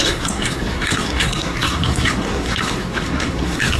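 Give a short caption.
Close-miked mouth sounds of someone chewing cooked red prawns: biting and chewing with many sharp, irregular wet clicks.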